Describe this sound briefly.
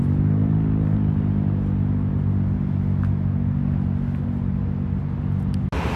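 A motor engine running steadily with a low hum.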